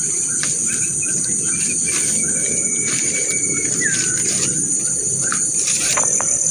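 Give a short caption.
Steady high-pitched insect drone with a bird calling.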